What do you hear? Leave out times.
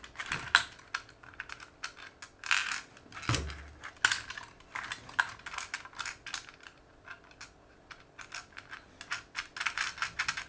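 Irregular small clicks and taps of hard plastic parts, screws and nuts being handled and fitted by hand, over a faint steady hum.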